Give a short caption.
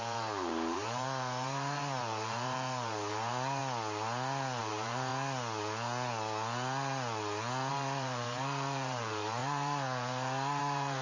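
Gas chainsaw with a newly fitted chain cutting through a log.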